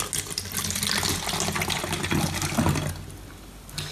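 Vinegar poured from a plastic bottle through a plastic funnel into an empty plastic bottle: a splashing, trickling pour that stops about three seconds in.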